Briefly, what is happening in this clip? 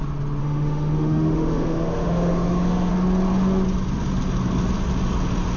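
Turbocharged 2.0-litre four-cylinder engine of a 500 bhp Mk7 Golf GTI under hard acceleration, its pitch climbing in several runs and dropping back between them as it goes up through the gears, over heavy road noise.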